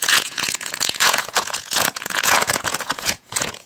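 Foil wrapper of a Panini Prizm basketball retail card pack being torn open and crinkled: a run of crackling rips and rustles, loudest about a second in and again about two and a half seconds in.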